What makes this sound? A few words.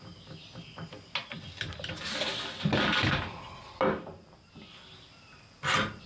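power saw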